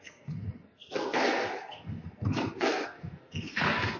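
Squash rally: the ball struck by rackets and smacking off the court walls, several sharp hits that echo in the court, the loudest about a second in.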